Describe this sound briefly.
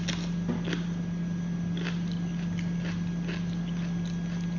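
Crisp snapping and crackling of raw green bell pepper being torn apart by hand.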